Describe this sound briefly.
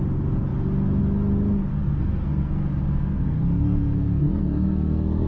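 2012 Dodge Challenger R/T's 5.7-litre Hemi V8 heard from inside the cabin while driving.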